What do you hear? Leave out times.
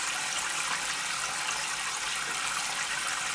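Thin streams of water raining from a DIY fountain's cotton-wool cloud and splashing into the shallow water tray below.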